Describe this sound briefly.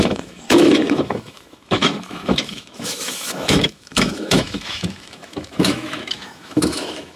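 Camping gear being unloaded and set up.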